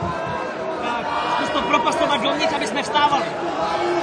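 Arena crowd voices around the cage: overlapping chatter and shouts from several people at once, busier from about a second in.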